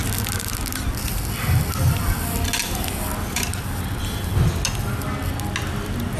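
Chopsticks clicking against a metal dome grill pan as cabbage leaves are laid into it, over a light sizzle and a low steady hum.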